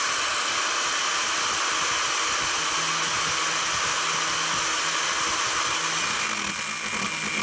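Angle grinder with a cut-off disc cutting through a short metal linkage rod, a steady grinding hiss from the disc on the metal.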